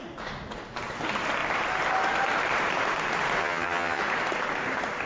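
Audience applauding, swelling about a second in and fading away near the end.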